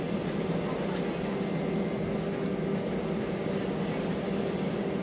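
Steady cabin noise inside an Airbus A319 taxiing, its jet engines running at low taxi thrust: an even rushing hum with a constant low drone.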